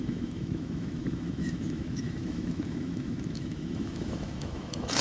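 Water at a rolling boil in a stainless steel camp kettle over a campfire: a steady low bubbling with a few faint ticks. About four and a half seconds in, a sudden loud metallic clatter.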